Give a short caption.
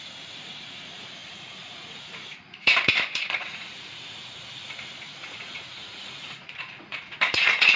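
Aerosol spray-paint can hissing in bursts.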